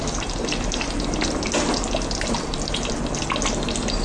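A pot of fumbwa stew simmering, with faint, irregular small bubbling pops.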